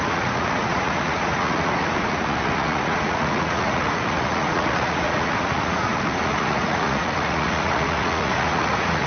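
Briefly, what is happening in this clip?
Steady outdoor background noise with no distinct events.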